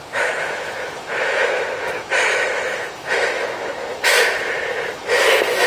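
A person breathing close to the microphone, faint hazy breaths about once a second, one stronger breath about four seconds in.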